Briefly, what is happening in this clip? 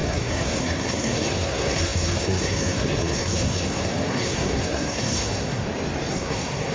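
Freight train cars (waste containers on flatcars, covered hoppers, boxcars and centerbeam flats) rolling past. The wheels rumble steadily on the rails, and high-pitched wheel squeal rises and fades over it.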